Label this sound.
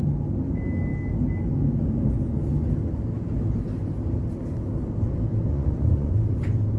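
tram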